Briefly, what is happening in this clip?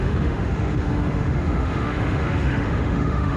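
Tow truck engine running steadily with a low rumble.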